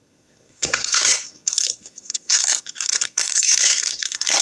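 A trading-card pack wrapper crinkling and being torn open in the hands, in quick irregular crackles starting about a second in.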